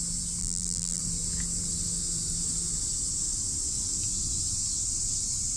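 A steady, high-pitched drone of insects. A faint low hum underneath stops about halfway through.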